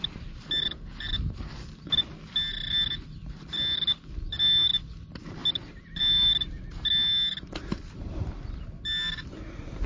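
Metal detector sounding a high-pitched target tone about a dozen times over a target that reads in the 80s. Some beeps are short and some drawn out, at uneven spacing, with a few knocks in between.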